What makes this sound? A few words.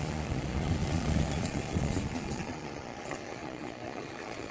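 crossing bell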